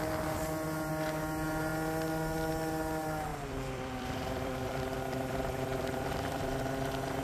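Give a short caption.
Tuned 70cc Minarelli LC two-stroke engine of a Yamaha Aerox scooter, with a Metrakit cylinder and Jollymoto Evolution exhaust, running at steady high revs (about 9,400 rpm) while riding, with wind noise on the microphone.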